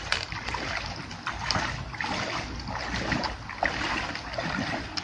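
People wading through a shallow river in rubber chest waders, their strides sloshing and splashing through the water in an uneven rhythm, several splashes a second.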